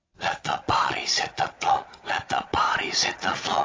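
A voice whispering in short breathy phrases, with a short low thump about every two seconds.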